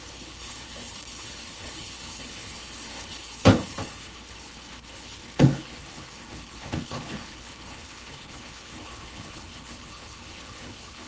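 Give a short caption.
Kitchen faucet running steadily into a stainless steel sink during hand dish-washing.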